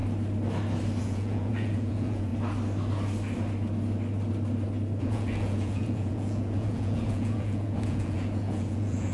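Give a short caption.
Cabin sound of an ED9E electric multiple unit train running: a steady low hum under even running noise, with a few faint ticks.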